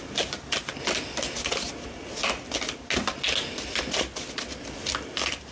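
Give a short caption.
A deck of round tarot cards being shuffled overhand by hand.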